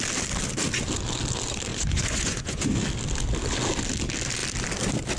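Plastic soft-bait packages crinkling and rustling as they are rummaged through and pulled out of a backpack, a continuous irregular crackle.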